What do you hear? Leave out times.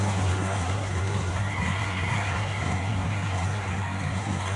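Narrowboat's diesel engine running steadily as the boat cruises, a low pulsing hum.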